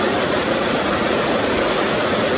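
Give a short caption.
Steady rushing background noise, even throughout, with no distinct splashes or knocks.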